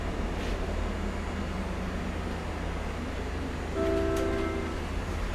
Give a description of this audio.
Recording of a bus ride. Recorded with Olympus LS-P4.